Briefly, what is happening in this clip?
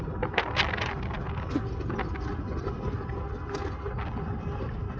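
A bicycle rolling along a paved path, heard from a camera on the bike: a steady low rumble of tyre and wind noise.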